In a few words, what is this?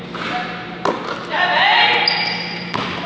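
basketball bounce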